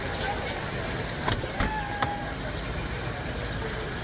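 An SUV running and moving off amid outdoor voices and a steady rushing background, with two sharp knocks about two seconds in.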